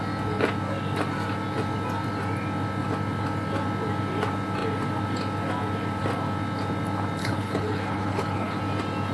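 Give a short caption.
Steady electrical hum of a running household appliance, with a fixed higher whine over it. Faint small clicks and mouth sounds of someone eating rice, fried fish and boiled string beans with the fingers come through it.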